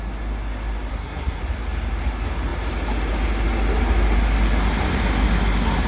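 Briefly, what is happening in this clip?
InterCity 125 High Speed Train running through.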